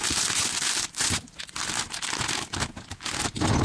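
Clear plastic packaging bag crinkling and rustling as it is handled, in irregular bursts, loudest in the first second and again near the end.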